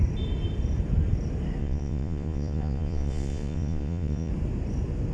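A steady low rumble, with an insect chirping faintly in short, evenly spaced chirps about twice a second.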